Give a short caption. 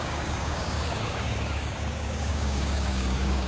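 An SUV driving through shallow floodwater on a road, its tyres sending up a rushing splash over the engine's low rumble.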